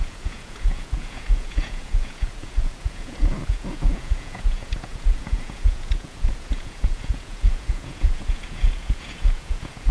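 Spinning reel being cranked on a lure retrieve, heard as steady low knocks about three a second.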